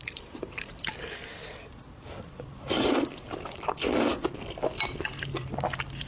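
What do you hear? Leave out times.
Close-miked chewing and slurping of thick, spicy stir-fried rice noodles: wet mouth clicks and smacks throughout.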